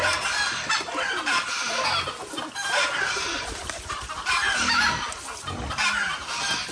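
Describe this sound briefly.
Chickens clucking, several calls overlapping.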